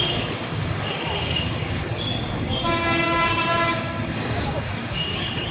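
Vehicle horns from nearby street traffic sound several times over a steady low traffic rumble. The longest is a single flat, steady tone lasting about a second and a half midway through.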